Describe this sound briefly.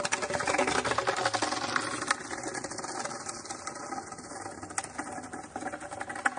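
Streetcar interior running noise.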